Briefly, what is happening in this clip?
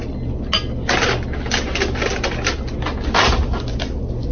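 Biting into and chewing a crisp raw jicama slice topped with shrimp paste: a run of short crunches.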